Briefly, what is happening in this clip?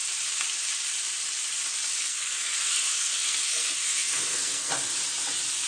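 Chicken pieces frying in hot olive oil in a skillet, a steady sizzle, with a few light knocks and clicks now and then.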